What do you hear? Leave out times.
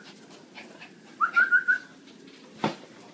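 A person whistling to call a dog: three short bursts of three or four quick, clear notes, each note sliding up to a steady pitch, with a couple of sharp clicks in between.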